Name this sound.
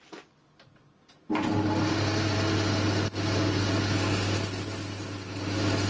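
lathe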